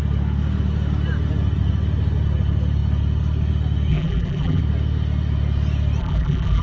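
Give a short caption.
A car engine idling steadily with a deep, low exhaust note, with people talking in the background.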